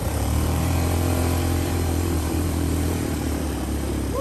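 ATV engines running steadily at low speed while the quads drive through a shallow rocky stream, with water splashing and rushing around the wheels.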